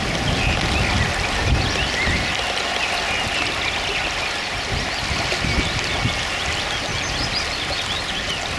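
River water flowing steadily, with faint high chirps over it and a single knock about a second in.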